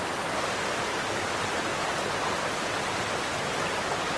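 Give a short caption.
A steady, even rushing noise like running water, with no rhythm or separate sounds in it.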